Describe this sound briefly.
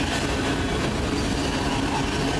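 Freight train passing close by.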